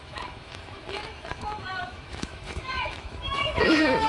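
Indistinct voices with a few sharp clicks, rising to a loud voice just before the end.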